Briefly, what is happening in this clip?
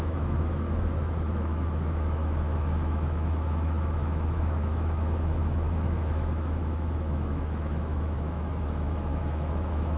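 Steady low engine and road rumble of a car heard from inside its cabin while driving at a constant speed.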